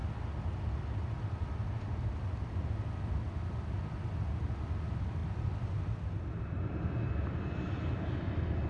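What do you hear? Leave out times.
Steady low outdoor rumble.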